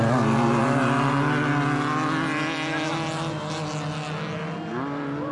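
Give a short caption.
Class 9 off-road race buggies' engines running hard on a dirt track, more than one engine heard at once.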